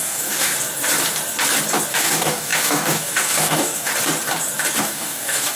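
Cat scratching and pawing at litter in a plastic toilet-training tray set in the toilet seat: a run of quick, irregular scratches starting about half a second in and stopping near the end.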